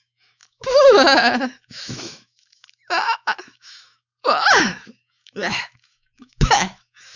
AS086508 disdain
voice of user AS086508
aversion, contempt, despisement, despite, despitefulness, disdain, disgust, female, human, loathing, repugnance, repulsion, revulsion, scorn, vocal, voice, woman, wordless